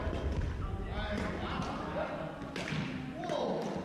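Badminton play in a large gymnasium: a heavy footfall on the wooden floor at the start, then a few sharp racket strikes on the shuttlecock, with players' voices echoing in the hall throughout.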